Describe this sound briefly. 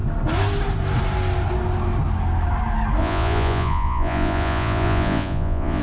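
BMW E92 M3's 4.0-litre V8 heard from inside the cabin, loud, its revs climbing and falling again and again as the car accelerates out of bends and lifts or shifts down for the next.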